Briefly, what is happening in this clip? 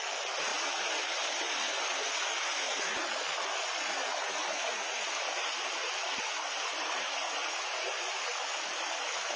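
A small waterfall cascading over rocks into a pool: a steady rush of falling water that slowly grows fainter.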